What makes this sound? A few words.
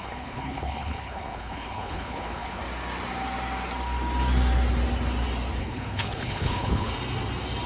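ambulance siren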